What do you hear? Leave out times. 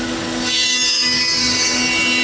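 Biesse Rover 35 CNC machining centre routing a solid-wood door frame piece: a steady spindle whine.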